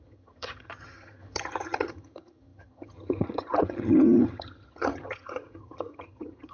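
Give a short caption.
Close-miked chewing of oven-roasted chicken drumsticks: irregular wet mouth clicks and crunches as the meat and gristle are bitten and chewed.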